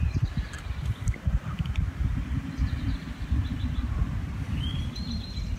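Light wind buffeting the microphone in a low, uneven rumble, with faint, scattered bird chirps and a short whistled bird call about four and a half seconds in.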